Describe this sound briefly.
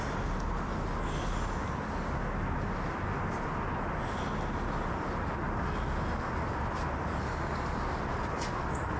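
Outdoor ambience.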